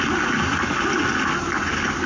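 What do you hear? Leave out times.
Audience applause, a steady patter of many hands clapping with a low murmur of voices underneath.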